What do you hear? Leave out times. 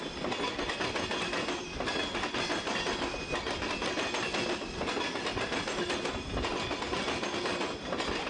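Covered hopper cars of a freight grain train rolling past: a steady loud rumble of steel wheels on rail, with regular clicks as the wheels cross rail joints.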